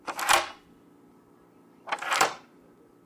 deadbolt;lock
Using a deadbolt.
deadbolt, lock, unlock